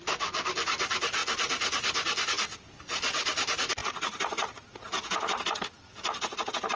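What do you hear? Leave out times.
Garlic cloves being grated on a metal box grater.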